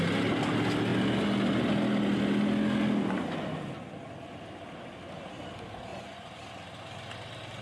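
Livestock truck's engine running as it drives slowly past close by. It falls sharply quieter about three and a half seconds in as the truck pulls away, then stays at a steady lower level.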